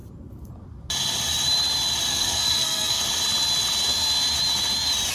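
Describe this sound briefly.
A few short strokes of a steel wire brush scrubbed by hand over a rusty steel bar.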